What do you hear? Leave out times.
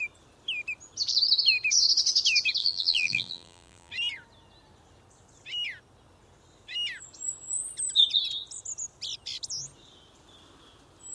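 Songbirds chirping and singing.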